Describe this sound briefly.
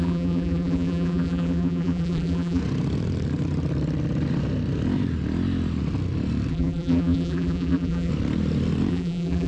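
Off-road dirt-bike engine noise, revving up and down under load.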